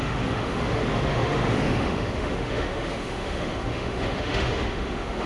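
R142 subway train standing at the station platform, with a steady low rumble and hum of equipment and station noise.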